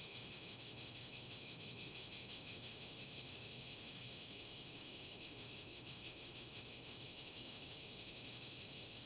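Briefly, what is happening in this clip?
Cicada calling: a continuous, high-pitched, fast-pulsing buzz.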